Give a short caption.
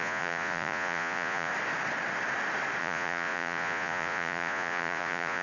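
Heavy rain drumming steadily on a corrugated metal roof, an even hiss with no let-up.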